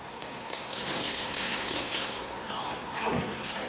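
Liquid poured from a thermos flask, a hissing splash lasting about two seconds. A short murmur of voice follows near the end.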